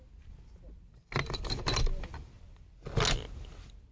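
Curtain hooks sliding and jingling along a wooden curtain pole as curtains are drawn open. The sound comes in two pulls: a rattle of clicks about a third of the way in and a sharper one near the end.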